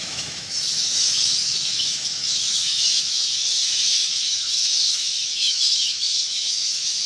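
A dense chorus of many bats squeaking and chittering at once, a steady high-pitched chatter.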